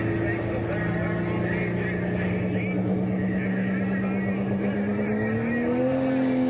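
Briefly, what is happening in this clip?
Cummins turbo-diesel in a Dodge Ram pickup pulling a sled at full throttle under heavy load.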